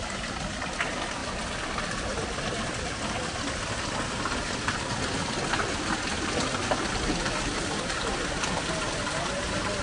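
Steady rushing and splashing of water running into the long stone trough of a carved wall fountain, with a few faint scattered clicks over it.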